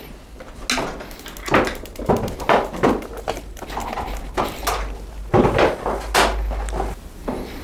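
A hex key working a bolt on a carbon road-bike frame, with a string of irregular clicks, knocks and small rattles as the tool is fitted and turned.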